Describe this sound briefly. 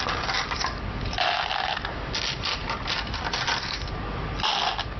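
Go stones clicking and clattering as they are gathered off the board and dropped by the handful into the wooden stone bowls.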